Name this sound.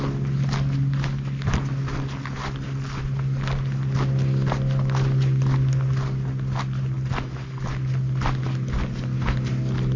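footsteps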